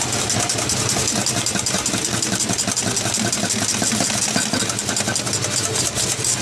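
Wire whisk beating thick Bisquick batter in a metal saucepan: fast, even strokes clicking and scraping against the pan, over a low steady hum.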